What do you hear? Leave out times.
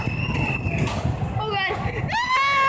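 Roller-coaster riders shrieking, yelling and laughing over the steady rush of wind and the rumble of the cars on the track.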